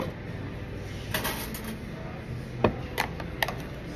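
Short, sharp clicks and taps of utensils and a plastic container being handled on a counter: a quick cluster about one and a half seconds in, then single taps near the end, over a steady low background hum.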